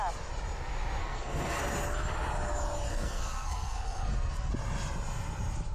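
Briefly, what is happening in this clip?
Electric ducted-fan whine of a Freewing F-22A Raptor 90mm RC jet, loudest early on as it takes off and climbs away. The whine slowly falls in pitch and level.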